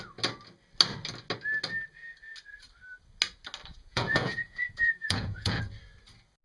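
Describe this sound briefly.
A man whistles a short tune in three phrases while working. Sharp metallic clicks and knocks run through it from a hand pop-rivet tool and metal parts being handled.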